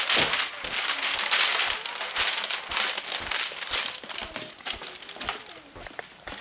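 Crinkling and rustling of a roll of wrapping paper being handled, busiest in the first four seconds and quieter after.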